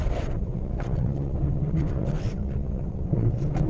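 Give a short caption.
Coconut milk boiling in a wide pan, a steady low bubbling, with now and then the scrape and knock of a wooden spatula stirring it against the pan.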